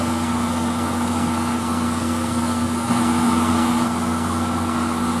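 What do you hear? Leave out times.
D51 498 steam locomotive standing at rest with its machinery running: a steady hum made of several held tones over a hiss of steam.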